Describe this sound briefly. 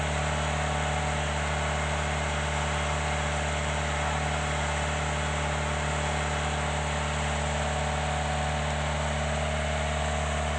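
Engine of an Arrow 1350T post-driver machine running steadily.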